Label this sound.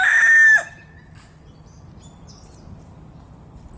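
rooster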